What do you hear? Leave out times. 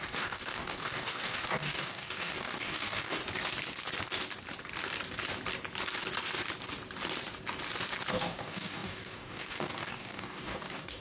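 Clear plastic bag crinkling in irregular bursts as hands open it and pull it back off a set of car window louvers.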